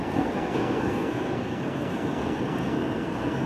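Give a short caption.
New York City Subway M train running through an underground tunnel, heard from inside the car. The wheels on the rails make a steady rumble, with scattered clicks as they pass over rail joints.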